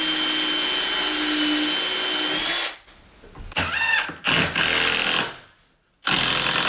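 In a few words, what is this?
power drill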